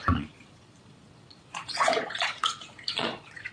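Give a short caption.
Water splashing and sloshing in a shallow bathroom sink as hands wash a kitten with a wet cloth.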